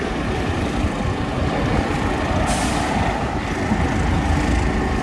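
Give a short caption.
City street traffic: motor vehicles running and passing on a wide road, a continuous low rumble that slowly grows louder.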